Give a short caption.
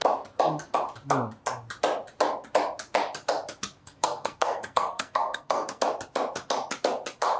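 Percussive massage.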